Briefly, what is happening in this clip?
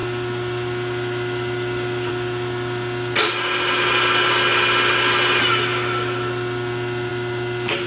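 Sunlike RD-750 radial drill press running, with a steady motor hum.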